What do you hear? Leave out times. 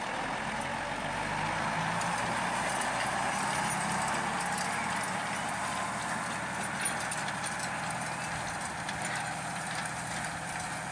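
Diesel engine of an old Unimog running steadily as it pulls a rotary hay tedder through the hay, growing gradually fainter as the vehicle drives away.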